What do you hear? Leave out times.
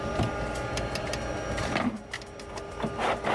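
Cut-out speaker-bracket pieces being pushed and lifted out of a thin laser-cut sheet in a laser cutter's bed: scattered sharp clicks, knocks and scrapes of thin board. A steady machine hum with a few level tones sounds underneath.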